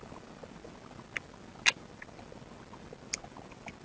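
Trading cards being handled: a few short, soft clicks and taps, the loudest about one and a half seconds in, over quiet room tone.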